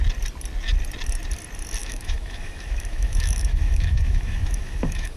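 Wind buffeting the microphone in an uneven low rumble, with scattered light mechanical clicks and ratcheting over it.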